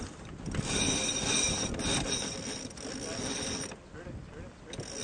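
Sailboat's headsail sheet winch ratcheting rapidly as the sheet is hauled in while rounding a mark, running for about three seconds, then stopping.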